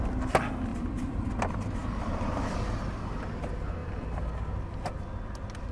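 Sharp plastic clicks and knocks as a car's plastic steering-column cover is pulled and worked loose by hand, the loudest about half a second in, over a steady low rumble.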